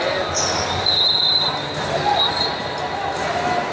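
Echoing sports-arena background: distant voices and gym noise, with a thin, high steady tone lasting about a second, starting about a second in.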